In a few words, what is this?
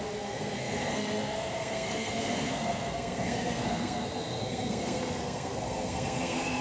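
electric train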